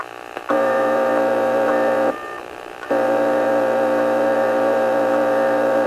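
Telephone-line tones: a couple of short beeps, then a buzzing, steady-pitched phone tone in two long stretches with a short break between them.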